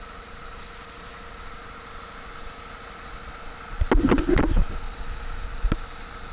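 Steady rush of a waterfall pouring into a rock pool, with a faint steady hum under it. Three quick sharp knocks just past halfway, and one more about a second later.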